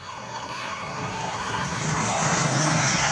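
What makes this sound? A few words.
engine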